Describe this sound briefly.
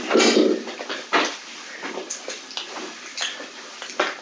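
A person eating a chocolate egg.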